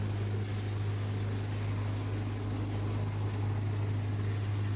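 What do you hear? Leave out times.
Concrete tile vibrating table running steadily, a loud constant low hum with a harsh buzz over it, as it shakes plastic moulds of wet concrete to settle the mix.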